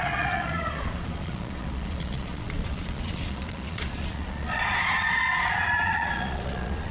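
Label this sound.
rooster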